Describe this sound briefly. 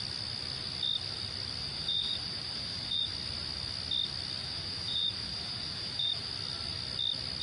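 Crickets in a field.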